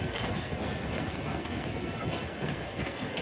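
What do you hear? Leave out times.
PCC streetcar running along the track: a steady rumble of wheels and running gear, with sharp clicks and clacks at irregular intervals.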